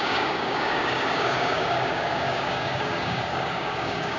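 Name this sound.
jet engine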